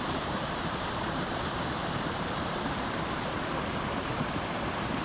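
Small mountain stream cascading over rocks close by: a steady rushing, splashing hiss of white water.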